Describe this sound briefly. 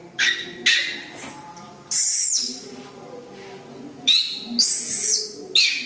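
Young macaque giving a string of short, shrill screaming cries, about ten, some sliding down in pitch. This is a distress or protest call as it is held and massaged.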